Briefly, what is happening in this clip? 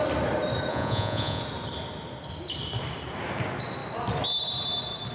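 Basketball being dribbled on a hardwood gym floor, with short high sneaker squeaks and players' voices calling out, echoing in a large sports hall.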